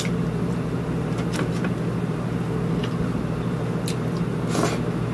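Close-up mukbang eating sounds: a person chewing milkfish with the mouth, with a handful of short wet smacks and clicks, the loudest about four and a half seconds in, over a steady low hum.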